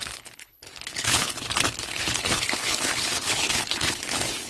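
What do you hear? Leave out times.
Clear plastic sleeve around a rolled canvas crinkling and rustling as it is handled and pulled open.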